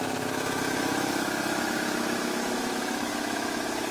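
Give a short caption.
Ingersoll Rand electric belt-driven air compressor running steadily.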